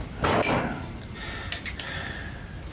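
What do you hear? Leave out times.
Hand tools working on the steel case of an old golf cart battery charger.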